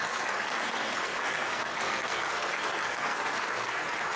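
A room full of people applauding: dense, steady clapping that holds at an even level.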